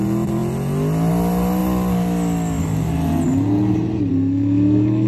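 Turbocharged LSX V8 of a Chevy Colorado drag truck running hard during a burnout, its pitch rising, dipping and rising again, then cutting off suddenly near the end.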